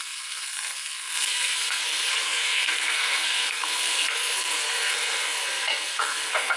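Diced onion frying in olive oil in a metal pot, the sizzle growing louder about a second in as diced red pepper is tipped into the hot oil. Near the end a few sharp knocks of a wooden spoon against the pot.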